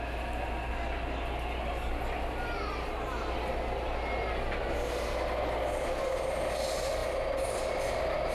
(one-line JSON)
{"title": "Zhongzheng Dist., Taipei City - Xiaonanmen Line (Taipei Metro)", "date": "2013-10-19 16:38:00", "description": "from Chiang Kai-shek Memorial Hall Station to Ximen Station, Binaural recordings, Sony PCM D50 + Soundman OKM II", "latitude": "25.04", "longitude": "121.51", "altitude": "17", "timezone": "Asia/Taipei"}